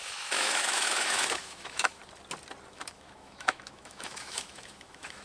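Dry branches and brush being cut and handled: a rustling crash lasting about a second, then scattered sharp snaps and clicks.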